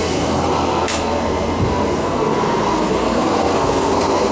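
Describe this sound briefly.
Carpet-cleaning extraction machine running: a steady rushing vacuum noise over a low hum.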